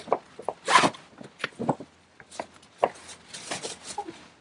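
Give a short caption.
Rustling and handling of gift packaging as a handbag is unboxed: a fabric dust bag, ribbon and card are handled against a cardboard box.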